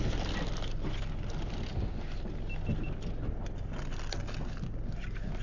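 Boat's motor running steadily under a low rumble, with water and hull noise around it.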